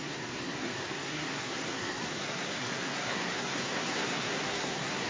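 Cyclone's heavy rain and wind, a steady rushing noise that grows slightly louder.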